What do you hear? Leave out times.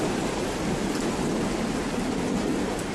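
Steady rain falling in a thunderstorm.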